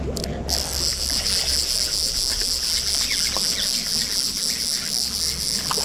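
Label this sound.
fishing reel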